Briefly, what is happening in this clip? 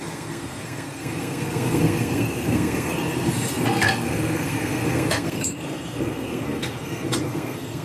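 Metal hand tools and a metal moulding flask clinking and knocking as damp moulding sand is packed and struck off for a sand-casting mould: about a dozen short, sharp knocks at irregular intervals over a steady low background din.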